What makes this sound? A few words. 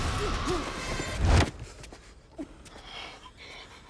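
gasp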